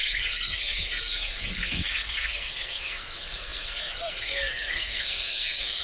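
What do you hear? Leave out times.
A dawn chorus of many songbirds singing together over a wet meadow.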